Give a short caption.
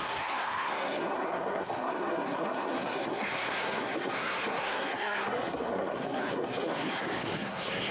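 Engines of several gearbox racing karts revving hard as they race past, their pitch repeatedly rising and falling as they accelerate and change gear.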